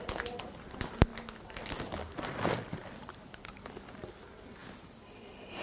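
Plastic snack bag crinkling as a hand rummages in it for candy: irregular rustles and small clicks, with one sharp click about a second in.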